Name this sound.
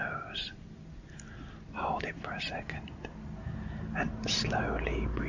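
whisper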